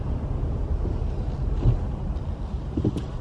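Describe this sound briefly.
A car driving slowly, heard from inside the cabin: a steady low rumble of engine and road noise.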